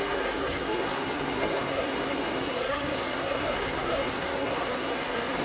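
Emergency-alert-style alarm sound, harsh and loud: a dense hissing noise with several steady tones layered on it, some of the lower tones dropping out about halfway.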